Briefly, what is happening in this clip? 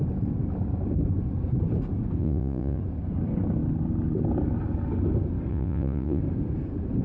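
A motorboat's engine running steadily with a low hum, with a few sharp knocks.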